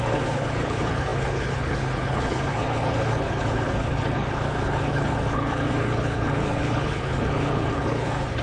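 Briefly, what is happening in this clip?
Arctic Cat ATV engine running at a steady pace as the quad is ridden along, a constant low engine note that holds without revving up or down.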